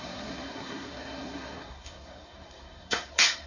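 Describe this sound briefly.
Workshop sounds at a lit forge.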